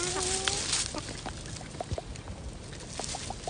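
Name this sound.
rustling leaves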